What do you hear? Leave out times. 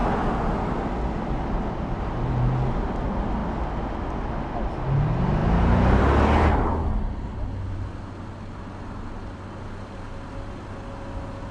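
Audi S8's twin-turbocharged V8 driving past with steady tyre and road noise.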